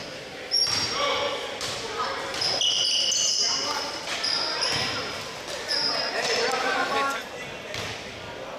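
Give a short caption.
Basketball bouncing several times on a hardwood gym floor amid spectators' chatter, with short high squeaks now and then, in a large gymnasium.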